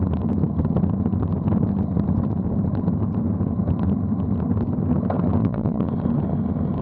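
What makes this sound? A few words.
wind noise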